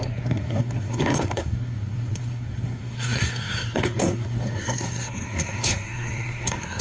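Metal hand tools clicking and clattering against a moulded plastic tool-kit tray as they are set into their slots, with a few sharp knocks among lighter rattling, over a steady low hum.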